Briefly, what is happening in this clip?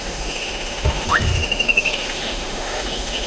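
Night chorus of crickets and other calling creatures at an African bush waterhole: a steady high trilling.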